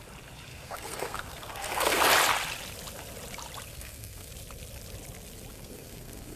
Criel-sur-Mer, France - The sea at Criel beach
Sound of the sea, with waves lapping on the pebbles, at the quiet Criel beach.
3 November 2017, 10:00